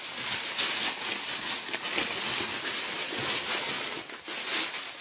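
A plastic shopping bag rustling continuously as groceries are handled and taken out of it.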